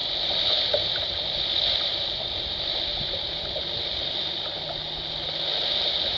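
Two-way radio receiving an open channel from a stuck transmit button: a faint, steady hiss that cuts off suddenly at the end as the transmission drops.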